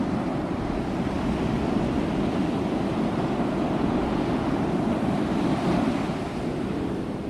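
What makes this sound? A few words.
ocean surf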